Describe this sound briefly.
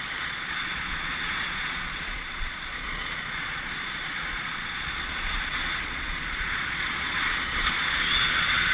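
Snowboard sliding and turning on groomed snow.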